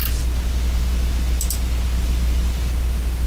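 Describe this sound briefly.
Computer mouse clicking: a handful of sharp clicks, two of them quick double clicks, over a faint steady low hum.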